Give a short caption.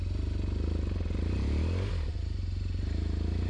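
BMW R1200GS Adventure's flat-twin engine running at low revs as the motorcycle rolls slowly over grass, the engine note dipping briefly a few times.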